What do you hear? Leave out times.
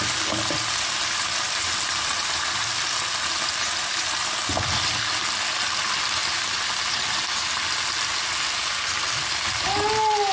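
Chicken pieces frying in oil in a nonstick pan, a steady sizzle.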